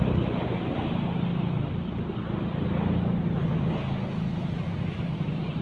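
Steady seaside wind and surf noise with a constant low hum underneath, no single event standing out.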